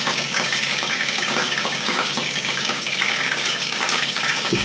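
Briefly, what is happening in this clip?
Steady hiss with fine crackling from pans heating on the stove.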